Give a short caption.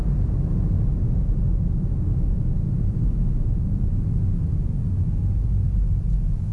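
Honda Clarity accelerating hard from a standstill on electric power alone in Sport mode, heard from the cabin.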